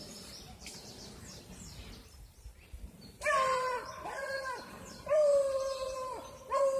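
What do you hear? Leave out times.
Rabbit hounds baying (opening) on a rabbit's trail.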